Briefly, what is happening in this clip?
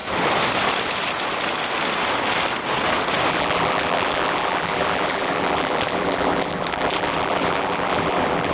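Steady rain and wind noise on the microphone during a tropical storm, with cars passing on a wet highway.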